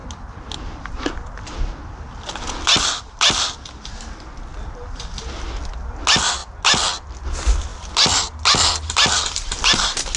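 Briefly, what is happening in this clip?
Airsoft rifle firing single shots, each a sharp snap.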